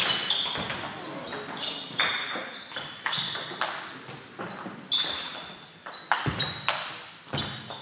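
Table tennis rally: the celluloid ball is struck back and forth, with sharp ticks of ball on rubber bats and on the table roughly every half second, each echoing in the sports hall.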